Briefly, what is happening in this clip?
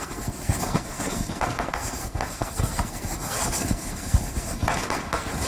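Chalk writing on a blackboard: irregular taps and short scratches as the chalk strikes and drags across the board.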